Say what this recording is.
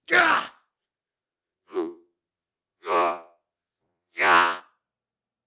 Sound effects > Human sounds and actions
Henchman #3 Fight Vocalizations
Send us what you use it in! We'd love to see your work. Check it out here!
fighting, punch, thug